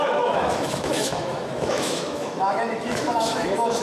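Men shouting instructions at the ringside, with several sharp smacks of kickboxing strikes landing in between.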